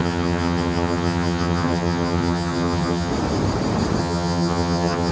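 Swimming-pool water jets and wall spouts splashing steadily into the pool: a constant, even rushing of water.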